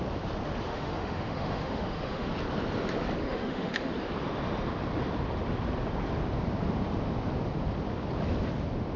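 Steady wash of sea waves against a rocky shore, with wind rumbling on the microphone. A single brief click about three and a half seconds in.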